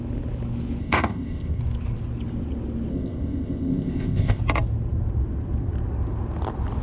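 Steady low rumble of road traffic on the bridge overhead, with a faint engine hum in the first half. Two short, sharp clicks, about a second in and again about four and a half seconds in.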